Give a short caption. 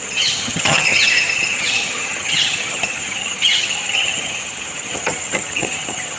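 Rural outdoor ambience: a steady high insect drone.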